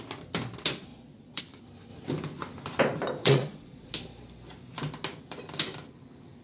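A wheel pizza cutter rolling through baked pizza in metal baking trays: irregular clicks and knocks of the cutter against the tray, loudest about three and three and a half seconds in. A faint high chirp repeats over the middle of the stretch.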